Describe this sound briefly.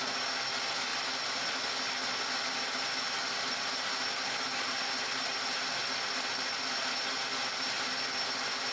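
South Bend metal lathe running steadily while the tool takes a facing cut across an aluminium part.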